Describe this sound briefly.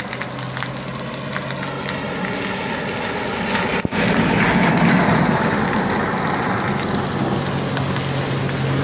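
A car driving past on a rain-soaked road.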